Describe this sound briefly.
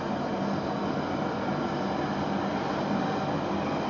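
Steady running noise of a London Underground Central line 1992 tube stock train heard from inside a carriage.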